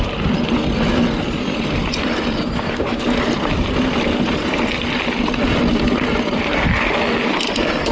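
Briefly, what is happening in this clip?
Mountain bike being ridden along a dirt singletrack trail.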